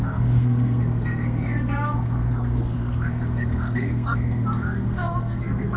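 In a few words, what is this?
engine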